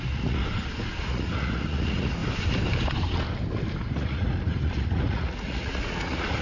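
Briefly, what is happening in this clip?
Wind buffeting a GoPro's microphone as a Pyga Hyrax mountain bike rides down a dirt flow trail, over a low rumble of tyres rolling on dirt. The bike gives the odd sharp knock over bumps.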